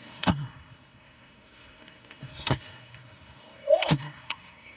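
Homemade PVC-pipe party popper fuelled with body spray and lit by a lighter's spark, going off with three sharp bangs a second or two apart as it blasts out shredded gift-wrap confetti. Near the end a loud, drawn-out call rises and then holds.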